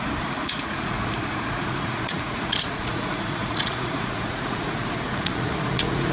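Sharp metallic clicks, about six spread irregularly, from a chrome paint spray gun being handled and its adjustment knobs worked by hand, over a steady low hum.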